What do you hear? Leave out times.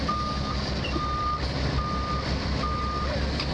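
Diesel engines of an asphalt paver and a dump truck running steadily at work.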